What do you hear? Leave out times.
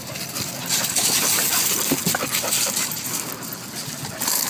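Dogs moving about close to the microphone.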